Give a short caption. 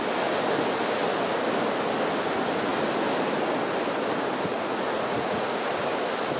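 Rough sea in strong wind.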